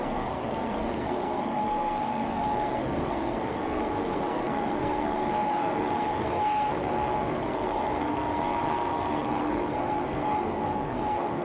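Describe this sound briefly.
Feed mill machinery running around an Andritz Sprout Matador feed expander: a loud, steady mechanical din with a steady whine over it.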